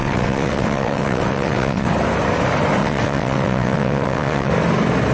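Helicopter hovering low as it comes in to land: a steady rapid rotor chop with a constant high turbine whine over it.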